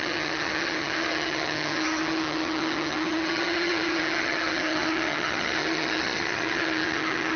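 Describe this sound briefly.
Vacuum running steadily with its hose held at a window glass to suck up yellow jackets: a loud, even motor hum with rushing air.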